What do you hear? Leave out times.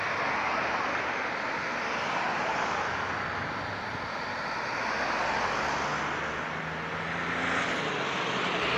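Road traffic passing close by in a steady stream, the tyre and engine noise swelling and fading as each car goes past.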